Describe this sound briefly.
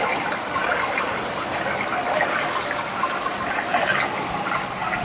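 Water trickling and splashing steadily in a koi tank, with a few louder spells of hiss and small splashy clicks.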